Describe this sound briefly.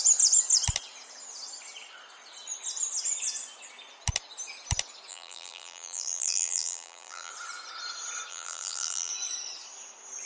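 Computer keyboard typing in short, quick bursts.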